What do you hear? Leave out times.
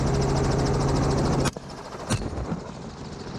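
Helicopter engine and rotor running steadily, broken by a handful of rifle shots.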